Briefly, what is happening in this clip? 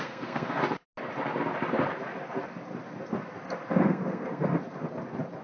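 Thunderstorm.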